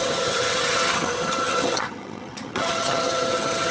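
Fujitsu ScanSnap S510 document scanner feeding and scanning paper: a steady motor whine that stops with a click about two seconds in, then starts again after a short pause.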